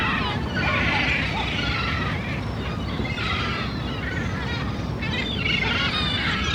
istanbul moeven - istnabul moeven
istanbul, bosporus, golden horn, animals